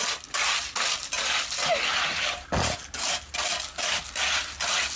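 Wet gravelly concrete being spread by hand with a tool: quick rough scrapes, about three a second, with a short pause partway through and a dull thump near the middle.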